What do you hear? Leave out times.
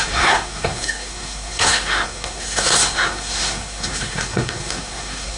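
Kitchen knife slicing pechay stalks on a wooden cutting board, each cut ending in a sharp knock of the blade on the board.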